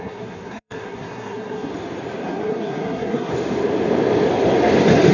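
EP2D electric multiple unit approaching and running into the platform. Its rumble grows steadily louder and is loudest near the end.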